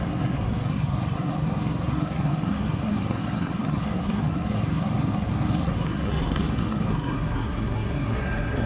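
DuroMax XP16000iH 16 kW inverter generator's engine running steadily under household load.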